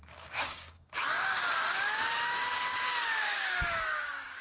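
Handheld power drill with a 3/8-inch twist bit running in a stripped M10-1.5 bolt hole in an aluminum oil pan. It starts suddenly about a second in, whines up to speed and holds, then winds down with steadily falling pitch, with a short low knock near the end. The hole is so stripped that the bit has almost nothing left to cut.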